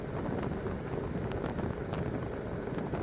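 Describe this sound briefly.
Steady rush of wind over a bike-mounted camera's microphone during a fast road-bike descent at about 45–53 km/h.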